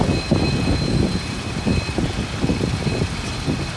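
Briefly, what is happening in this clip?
G-class diesel-electric locomotive running light, its engine rumbling with irregular knocks from the wheels on the track.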